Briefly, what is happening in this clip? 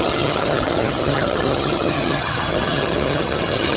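Diesel engine of a single-drum road roller running as it passes close by and drives away.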